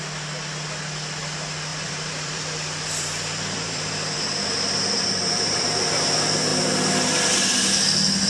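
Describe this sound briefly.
A British Rail Class 60 diesel locomotive's engine running with a steady low hum.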